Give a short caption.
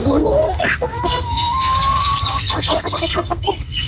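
A flock of hens and roosters clucking as they feed, with many small taps of beaks pecking grain from the ground.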